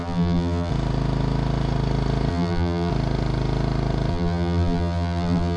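GenMax GM4600i fuel-injected inverter generator running at a steady speed, with a deep tone, a little louder than a Honda EU3200i.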